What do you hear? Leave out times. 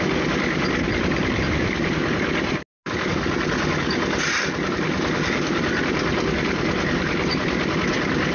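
Concrete mixer's engine running steadily.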